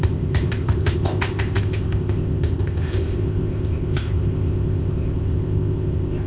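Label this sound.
tap water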